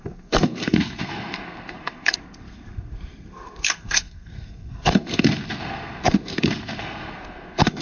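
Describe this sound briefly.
Rifle shots on an outdoor range: about ten single shots at uneven spacing, some close and loud, others fainter from neighbouring lanes, each with a short echo.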